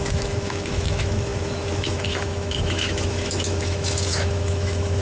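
Footsteps crunching on snowy ground with light rustling, short irregular crunches that bunch together about three and a half to four and a half seconds in, over a faint steady hum.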